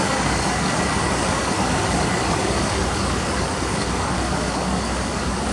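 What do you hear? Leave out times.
Idling apron buses: a loud, steady engine rumble and hiss with no break.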